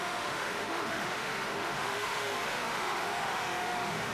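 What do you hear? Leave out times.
Stock car racing engine heard from inside the cockpit, running hard at full racing speed, its pitch climbing and dropping again and again with gear changes and corners.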